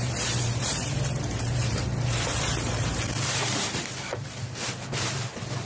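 Plastic bag rustling and crinkling as a vacuum cleaner is pulled out of its wrapping, with a sharp knock a little after four seconds, over a steady low hum.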